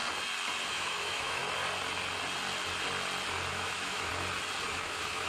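Cordless DeWalt reciprocating saw running steadily, its blade cutting through pallet wood next to a nail.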